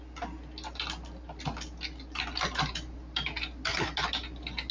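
Computer keyboard typing a command: irregular keystrokes, some in quick runs of several clicks, with short pauses between.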